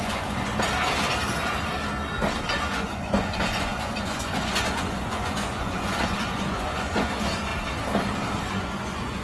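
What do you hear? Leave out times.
A train rolling slowly, its wheels clicking irregularly over rail joints above a steady low hum.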